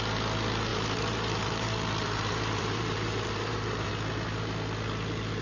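Massey Ferguson 240 tractor's three-cylinder diesel engine running steadily under load as it drags a tined cultivator through flooded mud, with a steady rushing noise over the engine note.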